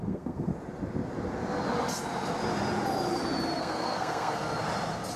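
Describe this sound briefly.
Greater Anglia Class 755 FLIRT unit approaching at speed.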